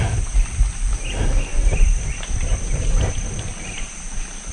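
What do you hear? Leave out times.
Shallow river water sloshing and splashing in irregular surges as someone wades through it.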